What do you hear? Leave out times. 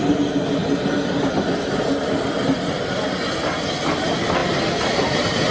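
A 750 mm narrow-gauge steam tram train running, heard as steady rail and running noise.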